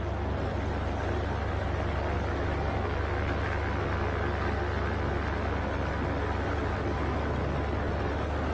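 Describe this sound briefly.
Paramotor engine and propeller droning steadily in flight, a constant low hum with rushing air noise over it.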